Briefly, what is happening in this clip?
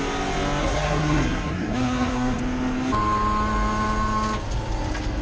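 Touring car racing engine heard from inside the cockpit, running hard under load.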